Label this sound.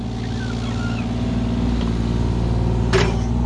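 mini excavator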